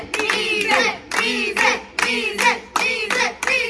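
A small group of young voices singing a chant together while clapping their hands in a steady rhythm, about three claps a second.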